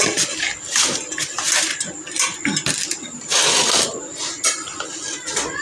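Metal spoon scraping and clinking against a grinder jar and a plastic bowl as fresh homemade butter is scooped out, in a string of short knocks with a longer scrape near the middle.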